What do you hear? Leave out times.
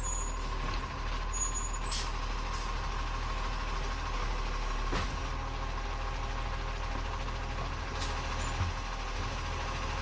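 Side-loader garbage truck's diesel engine running steadily as the truck pulls up and its hydraulic arm lifts a wheelie bin, tips it and lowers it back.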